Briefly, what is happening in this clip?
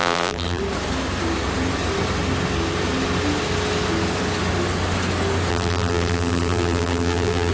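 Kubota combine harvester running steadily while cutting rice.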